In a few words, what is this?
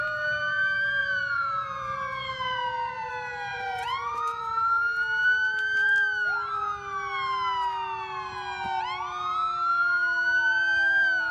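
siren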